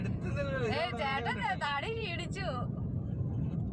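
Steady low rumble inside a moving car's cabin. A high-pitched voice sounds over it for the first three seconds or so and then stops, leaving only the rumble.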